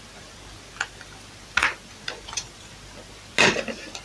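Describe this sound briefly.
Small plastic clicks and knocks from an Alcatel OT-880 slide phone being handled as its back cover is taken off.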